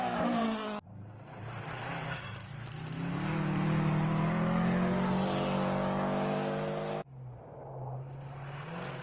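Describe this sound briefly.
Rally cars passing one after another, each engine revving hard, dropping at gear changes and climbing again as the car accelerates.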